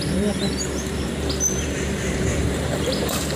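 Wind buffeting the microphone and tyre noise of bicycles rolling along a paved road, a steady rumble, with a sharp click about three seconds in.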